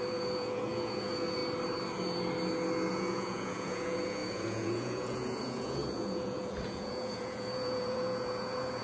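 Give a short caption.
Sanitaire by Electrolux upright vacuum cleaner running over carpet, a steady motor hum with a high whine.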